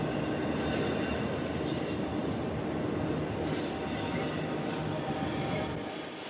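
Autorack cars of a freight train rolling past: a steady rumble of steel wheels on rail, with a faint high wheel squeal over it. The low rumble drops away about six seconds in.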